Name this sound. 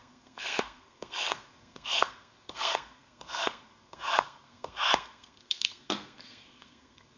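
cardboard boxes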